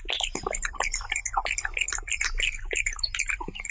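Cat eating soft chicken-and-egg food from a plate, close-miked: a rapid run of wet licking and chewing smacks, several a second.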